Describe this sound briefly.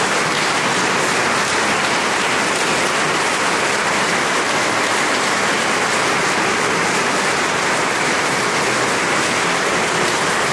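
Audience applauding.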